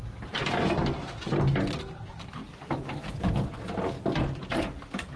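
Handling noise on an aluminium boat deck: a mesh catch bag rustling and a crayfish knocking and scraping on the checker plate as it is tipped out, a run of irregular knocks and clatters.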